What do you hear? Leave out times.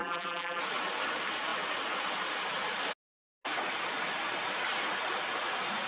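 Steady rushing noise without any tone or rhythm.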